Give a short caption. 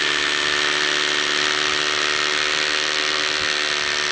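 Ryobi 18V ONE+ cordless drill in hammer mode, run at a steady speed while drilling into rock, its motor whine mixed with the rattle of the hammer action.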